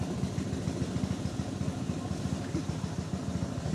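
Small boat motor pushing a wooden canoe, running steadily with a fast, even low-pitched pulsing.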